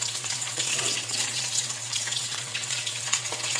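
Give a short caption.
Chicken necks deep-frying in hot oil in a metal wok: a steady sizzle full of fine crackling, with now and then the scrape of a metal spatula stirring the pieces.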